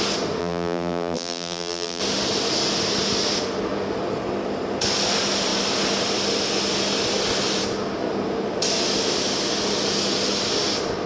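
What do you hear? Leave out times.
Gravity-feed paint spray gun spraying clear coat.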